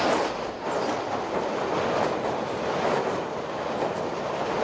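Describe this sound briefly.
Passenger train carriage rolling steadily over a steel truss railway bridge, heard from an open carriage window: a loud, continuous noise of wheels on rail and the ringing steel structure, with faint irregular clicks.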